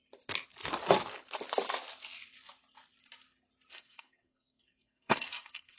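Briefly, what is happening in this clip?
A small metal Pokémon mini tin being opened and its contents handled.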